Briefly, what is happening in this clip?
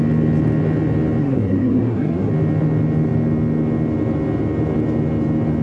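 Jet airliner cabin noise in flight during the climb after takeoff: the engines run steadily, a constant hum with several steady tones over a rushing air noise.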